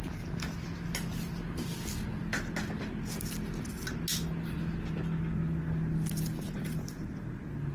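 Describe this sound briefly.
A steady low droning hum whose pitch shifts slightly, with scattered light clicks and ticks over it.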